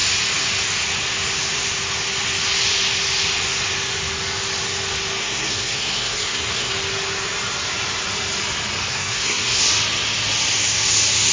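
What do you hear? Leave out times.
CNC gantry profile-cutting torch cutting through steel plate: a steady hiss of gas jet and molten spray.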